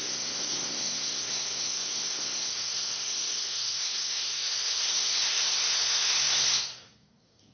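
Gravity-feed paint spray gun on compressed air spraying a car door: a steady hiss of air and atomised paint, the trigger squeezed lightly at first and pressed fully near the end of the pass. The hiss stops about seven seconds in.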